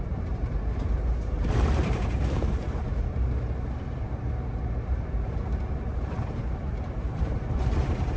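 Solaris Urbino 18 articulated city bus running, heard on board: a steady low engine and road rumble, with two short, louder bursts of noise about two seconds in and near the end.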